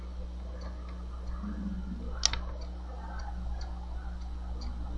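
Plastic makeup compact being handled: one sharp click about halfway through, with faint scattered ticks over a low steady hum.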